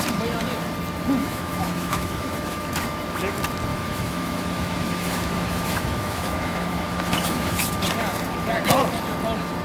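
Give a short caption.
Padded pugil sticks knocking against each other and against the fighters' helmets and vests, a few sharp hits spread through a bout.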